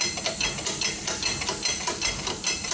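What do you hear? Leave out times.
Hydraulic shop press being hand-pumped.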